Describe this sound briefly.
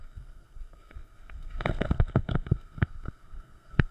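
Mountain bike rolling over a rough trail.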